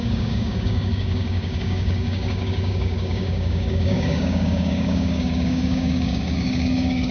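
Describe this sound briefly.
Classic muscle cars and Harley-Davidson V-twin touring motorcycles driving slowly past one after another, their engines running at low speed and revving as they pull away.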